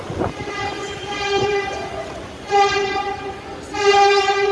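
Metro train horn sounding: a steady, sustained tone, then two shorter, louder blasts, the last cut off near the end.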